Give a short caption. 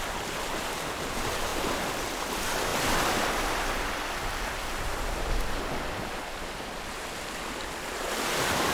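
Ocean surf breaking along the beach.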